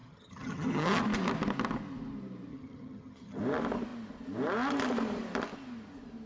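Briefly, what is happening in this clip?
Lamborghini Huracán 5.2-litre V10 idling and being revved through its exhaust in sharp blips, several rising and falling revs close together.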